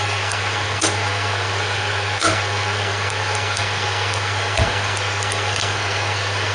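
Circlip pliers and a steel circlip clicking against the rear output shaft and high-speed gear of a Land Rover LT76 transfer box as the new circlip is fitted: a handful of sharp clicks, the loudest about two seconds in, over a steady low hum.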